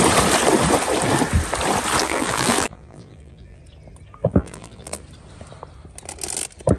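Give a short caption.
Splashing and sloshing of wading through shallow marsh water between tall reeds, with a dog splashing through the water ahead.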